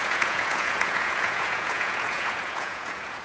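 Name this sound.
audience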